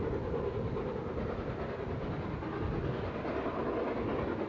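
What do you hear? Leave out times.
LSWR S15 4-6-0 No. 506, a steam locomotive, working a passenger train, growing steadily louder as it approaches.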